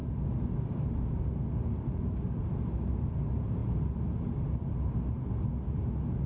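Cabin noise of a jet airliner climbing just after lift-off, heard from a window seat over the wing: the engines at takeoff power and the rush of air give a loud, steady low rumble, with a faint steady whine above it.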